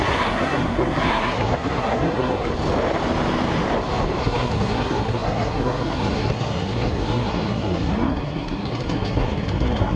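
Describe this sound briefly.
KTM dirt bike engine accelerating.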